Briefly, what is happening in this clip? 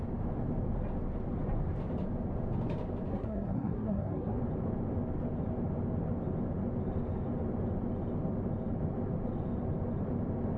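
Steady diesel engine drone and running noise of a Nissan Diesel Space Runner RA manual-transmission city bus, heard from inside the bus.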